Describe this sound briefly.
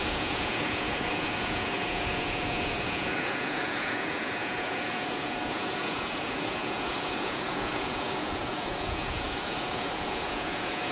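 Steady jet turbine noise from a parked C-5 Galaxy cargo aircraft: a constant rush with a few steady high whining tones over it.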